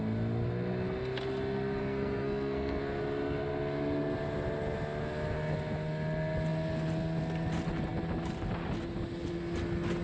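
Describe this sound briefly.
Outboard motor of a small skiff running under way.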